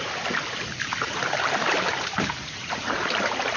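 Water sloshing and trickling around a small boat, with irregular knocks against the hull; the sharpest knock comes about two-thirds of the way through.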